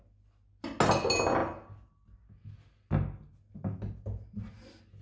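A kitchen knife is set down on a hard countertop about a second in, a clatter with a brief metallic ring. Then comes a dull thud and several softer knocks as hands press and pat floured dough on a wooden cutting board.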